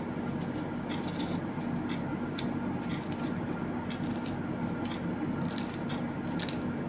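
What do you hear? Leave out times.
Small kitchen knife chopping a green chilli on a plate: quiet, irregular crisp clicks as the blade cuts through and meets the plate, over a faint steady hum.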